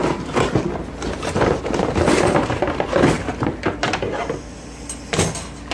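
Rustling and clicking as a wire bingo cage is lifted out of its cardboard box: cardboard and packaging scraping, with light rattles and clicks from the wire cage and one sharper knock about five seconds in.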